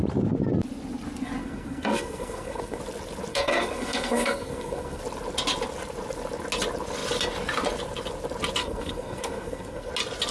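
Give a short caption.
Metal ladle clinking and knocking against a steel bowl and cooking pot as potato chunks are ladled into a stew cooking over a wood fire, with a steady low sizzle beneath.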